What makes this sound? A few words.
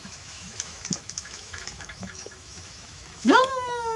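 monkey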